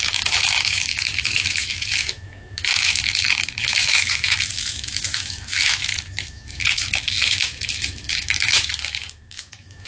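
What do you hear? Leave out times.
A small shiny wrapper crinkling and tearing as it is worked open by hand, in runs of rustling with short pauses.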